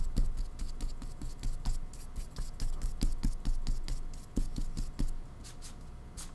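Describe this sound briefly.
Flat paintbrush scratching acrylic paint across paper in quick, repeated strokes, with a couple of brief pauses.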